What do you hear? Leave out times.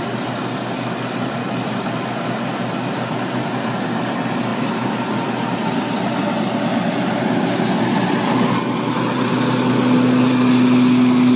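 Farm machinery engines running steadily.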